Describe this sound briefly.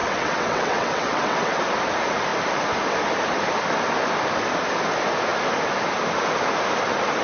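Small creek running over rocks, a steady, even wash of flowing water with no change throughout.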